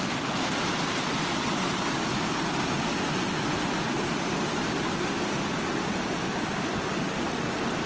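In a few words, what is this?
waterfall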